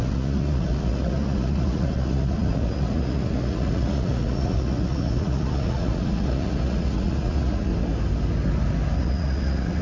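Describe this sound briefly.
De Havilland Canada DHC-6 Twin Otter floatplane's turboprop engines and propellers running with a steady low drone, heard from inside the cabin as it taxis on the water.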